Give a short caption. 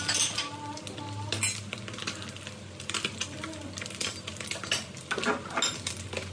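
Small whole fish frying in hot oil in a pan, the oil sizzling and crackling without a break over a steady low hum.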